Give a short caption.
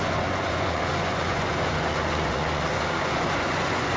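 Shantui DH17B2 crawler bulldozer's diesel engine running loud and steady as the machine works.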